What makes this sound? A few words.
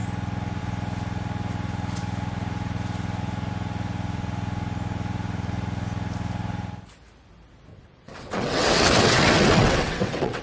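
engine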